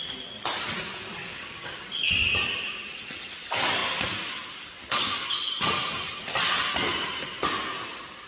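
Badminton rackets striking a shuttlecock in a fast doubles rally: about ten sharp hits, roughly one a second and some in quick pairs, each fading with an echo. Short high squeaks of court shoes on the sports mat come in between.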